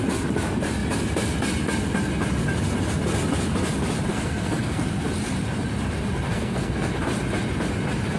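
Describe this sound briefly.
Open-top gondola wagons of a long freight train rolling past at close range: a steady rumble with the wheels clicking rhythmically over the rail joints.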